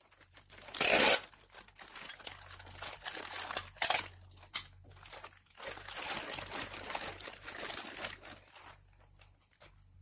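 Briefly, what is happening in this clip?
Plastic bag crinkling and rustling as it is handled and pressed around a wrapped part, with cardboard being shifted.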